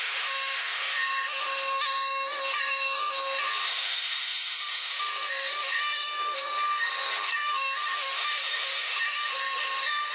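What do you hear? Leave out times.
Alberni Pacific 2-8-2 tank steam locomotive hissing steam, a dense steady hiss.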